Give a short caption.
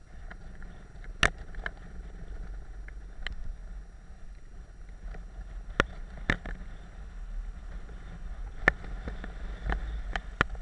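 Small trail motorcycles riding over a rutted dirt track: a steady engine and wind rumble, with frequent sharp knocks and rattles as the bike goes over bumps.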